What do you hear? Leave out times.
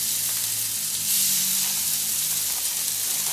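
Cornstarch-coated chicken thigh pieces sizzling as they are dropped one by one into very hot oil in a stainless steel skillet.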